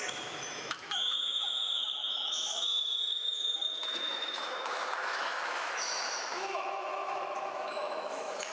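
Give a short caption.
A basketball game in a large gym hall: the ball bouncing on the court and players calling out.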